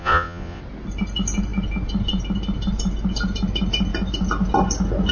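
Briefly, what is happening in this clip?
Oil poured through a funnel into a glass bottle.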